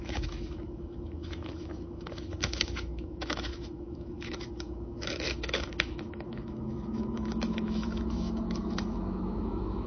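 A baseball card being slid into a thin plastic penny sleeve: light scraping and crinkling of the plastic, with scattered small clicks as the card and sleeve are handled.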